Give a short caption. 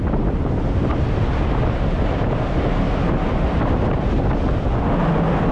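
Wind buffeting the microphone on the open deck of a car ferry underway at sea, over a steady rush of wake and ship noise.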